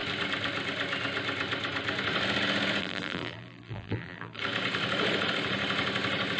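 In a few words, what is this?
sewing machine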